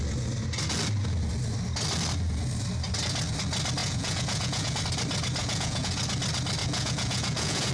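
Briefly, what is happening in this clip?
A 1979 Camaro's carbureted small-block V8 running just after starting, blipped on the throttle again and again, the revs falling back each time. It has to be fed fuel to stay running, a sign it is starving for fuel, which the owner thinks needs adjustments to the Holley carburetor.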